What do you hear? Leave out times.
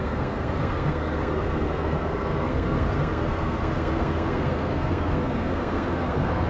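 Vehicle driving on a mountain road, a steady mix of engine and road noise with low wind rumble.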